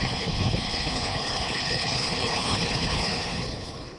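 Open-top freight gondola wagons rolling past at close range: a steady rumble of steel wheels on the rails with a high hiss over it. The sound drops away abruptly near the end.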